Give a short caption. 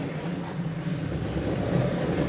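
Hand-turned wooden drawing machine running.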